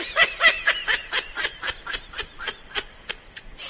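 Rapid, high-pitched snickering laughter: a quick, even string of short laugh pulses.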